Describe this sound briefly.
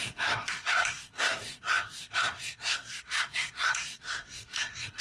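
Flat hand file rasping back and forth across a pale grip blank clamped in a bench vise, in quick repeated strokes.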